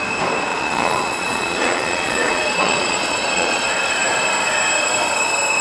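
New York City subway train running through the station, its steel wheels squealing on the rails in steady high-pitched tones over a continuous rumble.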